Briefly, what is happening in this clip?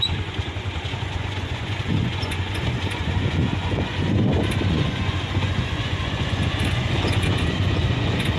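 Motorcycle running steadily while being ridden.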